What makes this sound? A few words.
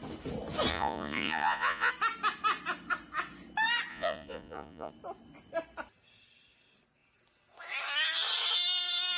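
laughter, frog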